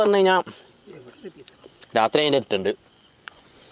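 Crickets chirping steadily in the background. A man's voice breaks in loudly twice, once at the start and again about two seconds in.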